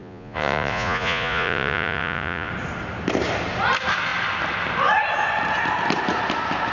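Ambient sound of an indoor softball practice: a steady background hum with occasional thuds and faint voices, cutting off abruptly near the end.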